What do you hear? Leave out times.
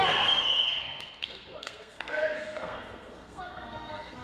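Several people shouting over one another at a wrestling match: coaches and spectators yelling at the wrestlers.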